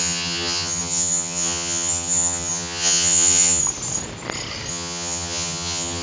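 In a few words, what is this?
insect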